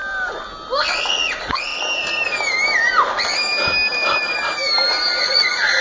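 Girls screaming, high-pitched and drawn out: one scream about half a second in that falls away at its end, then a longer, steadier one from about three seconds in.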